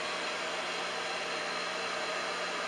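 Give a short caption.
Handheld hair dryer running without a break, drying long wet hair: a steady rush of air over a constant low motor hum.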